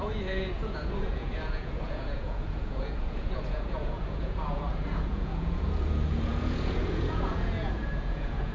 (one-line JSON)
{"title": "Sec., Taiwan Blvd., Shalu Dist. - At the corner of the road", "date": "2017-02-27 09:52:00", "description": "Firecrackers and fireworks, Traffic sound", "latitude": "24.24", "longitude": "120.56", "altitude": "14", "timezone": "Asia/Taipei"}